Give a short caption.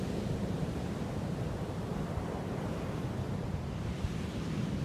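Ocean surf breaking and washing up the beach, a steady rush of noise, with wind blowing across the microphone.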